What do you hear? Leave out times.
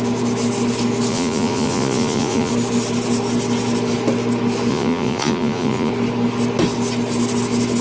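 A steady low hum, with a few scattered light knocks and taps and faint rubbing as a wooden walking stick is handled and dabbed with a paint-soaked sponge.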